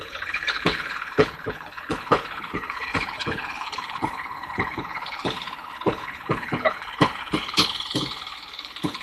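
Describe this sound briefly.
Rail-wheeled farm tractor's diesel engine running steadily while it moves a loaded hopper wagon along the track. Many sharp, irregular clanks and knocks sound over it throughout.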